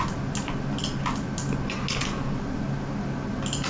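Scattered, faint computer keyboard and mouse clicks: several in the first two seconds, a pause, then a few more near the end, over a steady low hum.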